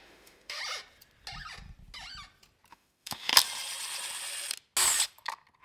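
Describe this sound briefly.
Cordless drill-driver backing out the controller's mounting screws in a series of short runs.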